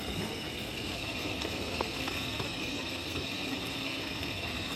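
A steady hissing noise with a brighter high hiss over it.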